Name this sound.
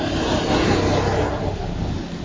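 vehicle engine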